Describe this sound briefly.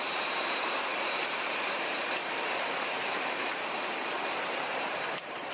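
Aircraft jet engines running.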